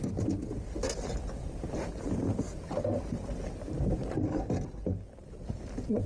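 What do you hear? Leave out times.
Knocks and clatter on a bass boat's deck and water noise while a black bass is played, netted and lifted aboard, over a steady low rumble.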